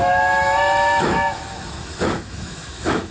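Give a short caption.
Steam locomotive sound.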